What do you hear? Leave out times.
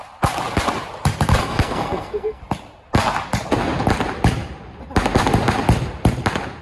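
A large multi-shot Diwali firecracker going off in a rapid, irregular run of sharp bangs, with short lulls between clusters.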